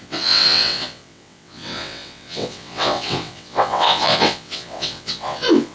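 A hissing breath in the first second, then a run of sharp clicks and knocks, loudest about four seconds in, from handling the webcam. A short falling vocal sound comes near the end.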